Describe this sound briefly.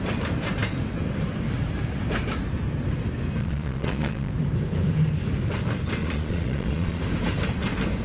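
Double-stack intermodal container train rolling past, its freight car wheels banging over the rail crossing diamonds in frequent sharp clacks over a steady low rumble.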